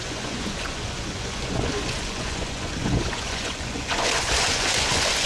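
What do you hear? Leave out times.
Steady splashing of fountain jets falling into a swimming pool.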